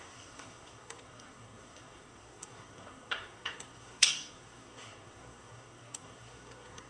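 Scattered clicks of a computer mouse and keyboard, the two loudest about three and four seconds in, over a faint steady low hum.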